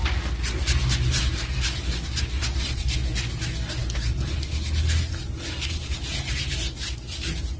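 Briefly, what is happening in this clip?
Hands tearing and rounding soft bread dough on a floured plastic cutting board: quiet rubbing and light pats.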